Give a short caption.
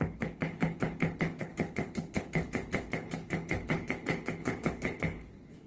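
Kitchen knife slicing an onion on a cutting board.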